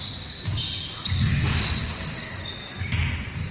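Basketball being dribbled on a wooden gym floor, with sneakers squeaking several times as players run and cut in a large hall.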